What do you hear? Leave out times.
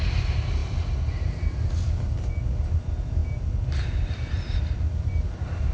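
Steady low rumble of a spacecraft interior's ambient hum.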